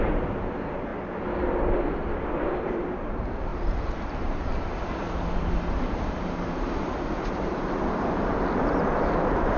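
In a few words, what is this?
jet engine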